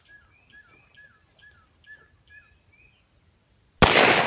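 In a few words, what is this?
revolver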